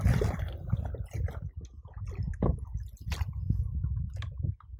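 Wooden paddle stroking through lake water beside a bamboo raft: irregular small splashes, drips and clicks, with one sharper click near the end.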